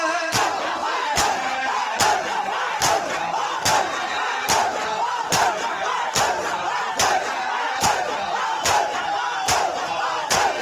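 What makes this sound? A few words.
chest-beating crowd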